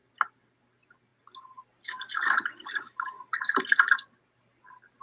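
A dog's paws splashing in the shallow water of a plastic kiddie pool as it steps around and onto a foam boogie board, in two short bursts of sloshing, with faint short clucks from chickens in the background.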